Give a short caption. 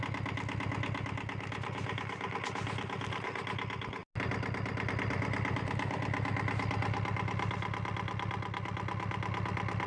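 Yanmar 2GM20 two-cylinder marine diesel engine running at a steady speed on a test run after a service.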